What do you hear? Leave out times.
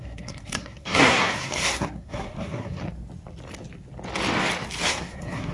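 Hands squeezing and crushing a water-soaked bar of soap in a basin of lathery water.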